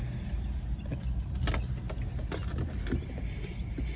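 Car power window being lowered, over a steady low rumble, with a few faint clicks.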